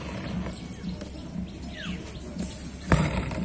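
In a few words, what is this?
bird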